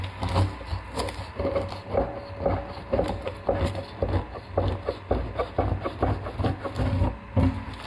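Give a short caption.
Kitchen knife cutting down through a pie's crisp baked meringue and grated-dough topping: a rapid run of crunching crackles.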